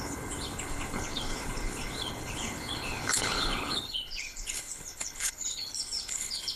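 Songbirds chirping and calling, many short notes, with a rapid trill near the end, over a background hiss that drops away about three and a half seconds in. A single sharp click about three seconds in.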